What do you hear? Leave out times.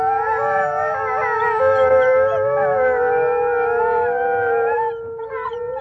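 A pack of wolves howling together: several long howls at different pitches overlap, some held steady and others wavering and gliding up and down. The chorus dips briefly a few times as voices break off and rejoin.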